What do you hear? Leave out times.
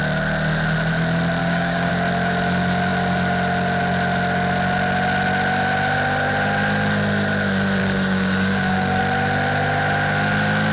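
KTM 990 Supermoto R's LC8 V-twin engine running on the move, its pitch climbing slowly under throttle and dropping sharply several times.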